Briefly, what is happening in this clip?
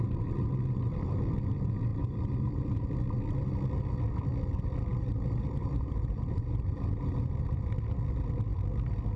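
Steady low rumble of wind and rolling vibration picked up by a handlebar-mounted GoPro on a bicycle riding over brick pavers.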